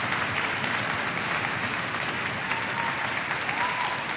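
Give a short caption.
Audience applause, dense and steady.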